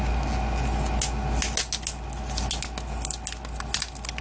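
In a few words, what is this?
CD packaging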